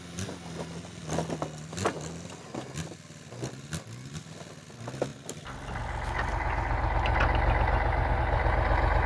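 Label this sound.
tractor engine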